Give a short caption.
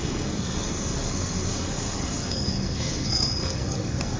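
Steady low background rumble.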